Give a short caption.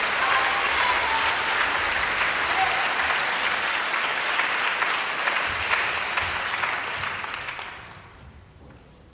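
Theatre audience applauding steadily, with a few voices calling out from the crowd.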